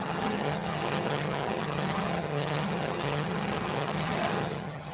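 Demolition derby cars' engines revving hard, several at once, their pitch rising and falling again and again, with a brief drop in loudness about four and a half seconds in.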